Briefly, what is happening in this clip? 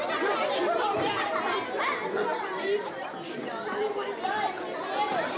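Many people, children among them, chattering at once, with many voices overlapping.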